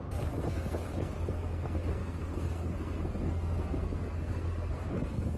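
A boat's engine running with a steady low hum, with wind buffeting the microphone and sea noise.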